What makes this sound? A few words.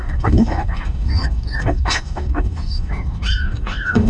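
puppy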